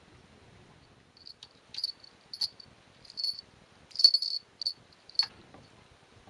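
A small bell jingling in short, quick shakes as a cat plays, starting about a second in and loudest near the middle, with a few sharp clinks among the jingles.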